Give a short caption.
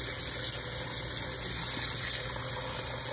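Kitchen faucet running in a steady stream into a metal pot in a stainless steel sink, filling the pot with water.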